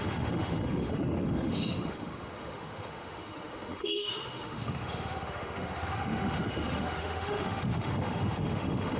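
Motorcycle engine running while riding along a street, its exhaust pulsing steadily and easing off for a few seconds mid-way. A vehicle horn gives one short toot about four seconds in, with a fainter, higher beep a couple of seconds before it.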